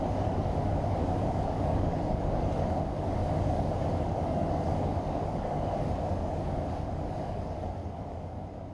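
Steady rumble of a ferry's engines and the rush of its churning wake, with a strong low hum. It fades out near the end.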